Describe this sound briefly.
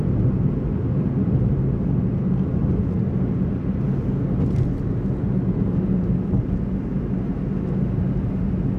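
Car driving at a steady speed, heard from inside: a steady low rumble of road and engine noise, with a few faint ticks now and then.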